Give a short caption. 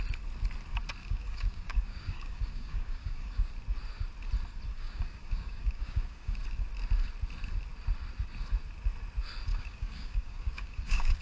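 Wind rumbling and buffeting on the microphone of a camera riding along on a Brompton folding bike, with a faint steady high whine and a few sharp clicks.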